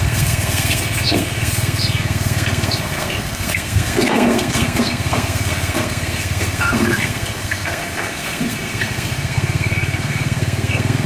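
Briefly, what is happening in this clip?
Chickens clucking.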